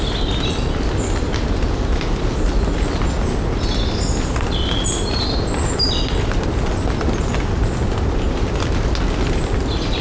Soundscapes > Nature
Forest. Birds. Rain. Light rain
Forest, Birds, Rain